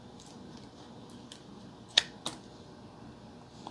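Two short, sharp plastic clicks about two seconds in, a quarter second apart, as a sleeved trading card is pushed into a clear plastic card holder; otherwise near silence.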